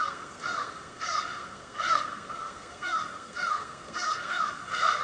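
Crows cawing: a rapid series of harsh caws, about two a second.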